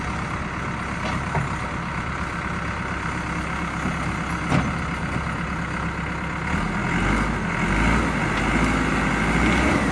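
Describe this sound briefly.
Caterpillar backhoe loader's diesel engine running under load as it pushes a big oak log.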